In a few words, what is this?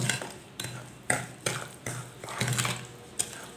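spatula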